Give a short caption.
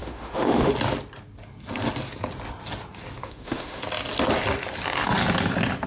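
Clear plastic bag crinkling and rustling in irregular handfuls as a whole ham is worked out of it and its mesh net, with a few louder crackles.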